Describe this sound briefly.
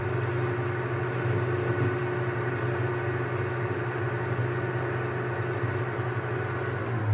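Boxford metal lathe running steadily with a low hum and a thin whine.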